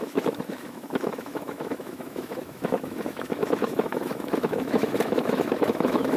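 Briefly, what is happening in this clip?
Mountain bike rolling down a cobbled stone track.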